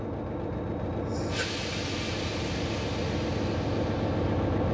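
Cab noise of an Amtrak P40-8 diesel locomotive under way: the steady running of its V16 diesel engine and the rumble of the train on the rails. About a second in, a sudden loud hiss starts and slowly fades.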